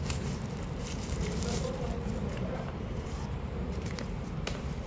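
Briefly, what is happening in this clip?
Paper and plastic packaging being handled during unboxing: faint rustling with scattered small clicks and scrapes.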